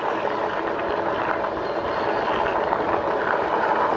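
Steady rolling and wind noise from riding an electric fat-tyre bike along a path, an even rush with no distinct events.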